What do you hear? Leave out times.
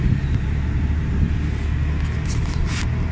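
Car engine and road noise heard from inside a moving car: a steady low hum over a rumble.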